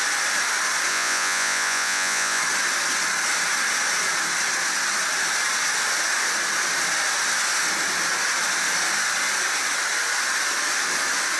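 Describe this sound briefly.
Air-driven cartridge spray gun hissing steadily as it atomises hybrid polyurea bed liner onto a truck bed, driven by compressed air from the hose.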